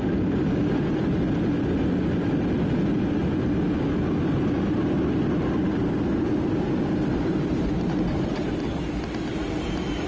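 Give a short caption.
Cabin noise of a Boeing 757-300 taxiing, heard from a seat beside the wing.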